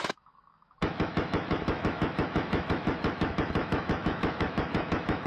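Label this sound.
pistol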